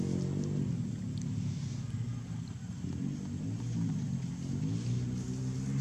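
An engine running steadily, a low hum whose pitch wavers slightly up and down.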